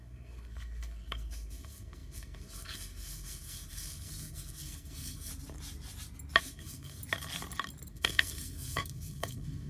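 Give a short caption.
A puppy chewing and pushing a wooden-handled brush about on brick paving: rubbing and scraping.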